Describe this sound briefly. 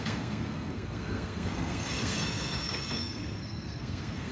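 Double-stack container train's well cars rolling past at close range: a steady rumble of steel wheels on rail.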